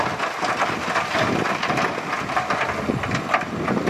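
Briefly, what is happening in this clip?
Heavy earthmoving machinery working rock.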